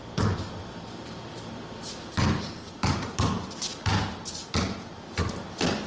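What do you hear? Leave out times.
Basketball bouncing on a concrete court as it is dribbled and shot at a hoop.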